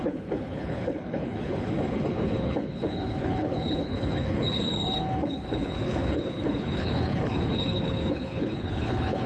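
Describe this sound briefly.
Freight-and-parcel train passing close by behind a diesel-electric locomotive: a loud steady rumble of wagons with rapid clattering of wheels over rail joints.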